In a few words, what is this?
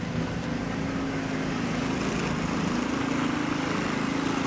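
truck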